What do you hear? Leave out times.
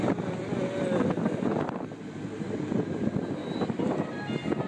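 Riding in an open cocotaxi: the motor tricycle's small engine runs steadily under wind buffeting the microphone.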